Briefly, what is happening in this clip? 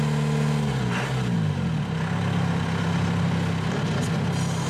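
A 2009 John Deere 5095M tractor's turbocharged four-cylinder diesel running as the tractor drives.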